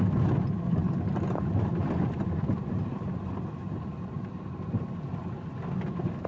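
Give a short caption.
Nissan X-Trail driving over a rough, muddy dirt track, heard inside the cabin: a steady low engine and road rumble with frequent knocks and rattles from the bumps.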